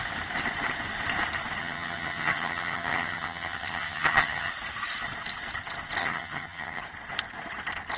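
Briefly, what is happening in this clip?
Bobsleigh running down an ice track at speed: a loud, steady rush and rattle of the runners on the ice. Sharp knocks come as the sled jolts.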